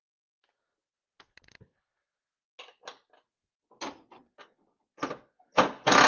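A cordless DeWalt power driver with a socket runs for about a second on a mower deck idler pulley bolt, after a few light clicks and knocks of handling parts and the tool.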